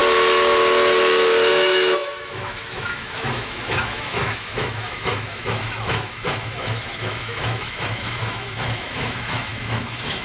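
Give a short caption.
East Broad Top No. 15 Mikado steam locomotive's bell ringing in uneven, stuttering strokes, which is its automatic bell ringer not working right.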